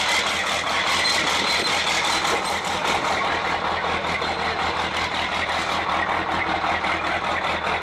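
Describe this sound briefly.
Diesel engine of a MAZ rally-raid race truck running loud as the truck drives past close by.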